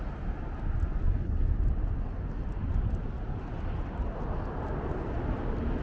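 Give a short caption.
Road traffic: two motor vehicles drive past.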